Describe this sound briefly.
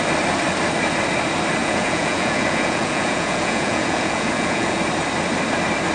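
VR Dr13 diesel locomotive idling with its twin engines running: a steady drone with a thin, constant high whine.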